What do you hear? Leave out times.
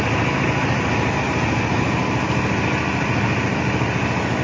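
An engine running steadily at idle: a constant low hum that does not change in speed.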